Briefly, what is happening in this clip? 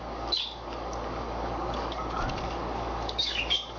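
Rosy-faced lovebird bathing in a shallow dish, fluttering its wings and splashing the water.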